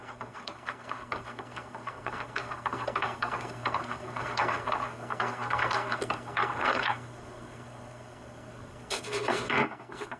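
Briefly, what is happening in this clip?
Hands handling the parts of a disassembled self-balancing scooter: a run of light clicks, clinks and rattles of small metal and plastic pieces, in two busy stretches with a short lull between.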